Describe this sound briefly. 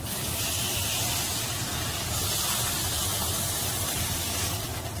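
Sous-vide steak sizzling as it sears in a hot cast-iron skillet, a steady hiss of fat and juices on the iron.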